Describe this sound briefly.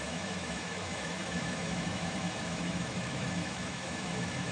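Up! Mini 3D printer running mid-print: a steady fan whir with a low motor hum from the stepper motors that swells and fades as the extruder head moves.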